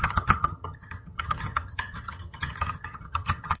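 Typing on a computer keyboard: a quick, irregular run of key clicks that stops shortly before the end.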